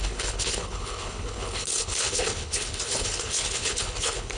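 Paper envelope being handled and its flap lifted: sharp crinkling and rustling of stiff paper in short bursts, starting about two seconds in.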